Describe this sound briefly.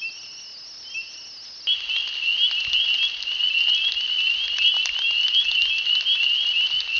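A night chorus of frogs: many short, high peeping calls repeated over and over.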